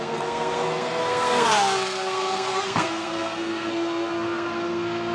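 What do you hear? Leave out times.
Porsche 992 GT3 R racing cars, their naturally aspirated 4.2-litre flat-six engines at full throttle on track.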